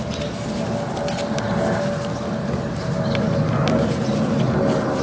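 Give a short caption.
Hand knitting with wooden needles and fluffy yarn: a steady soft rustle of yarn and hands, with a few faint clicks of the needles, over a faint steady hum.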